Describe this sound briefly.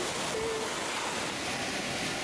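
Sea surf washing onto a beach: a steady rushing that swells and eases slowly, with no single sharp event.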